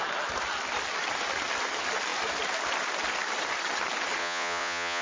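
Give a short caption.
Audience applauding, breaking out all at once and holding steady.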